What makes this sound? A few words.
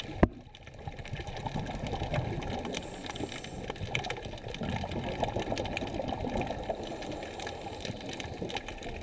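water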